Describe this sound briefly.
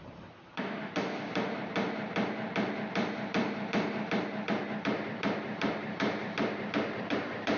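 Paintless dent repair tapping: a small hammer striking a tap-down punch held on a car's sheet-metal panel.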